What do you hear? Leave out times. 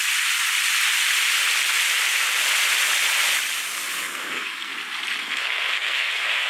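Heavy rain pattering densely on a car's roof and windshield, with tyres hissing through water on the flooded road. The hiss changes abruptly in level a few times.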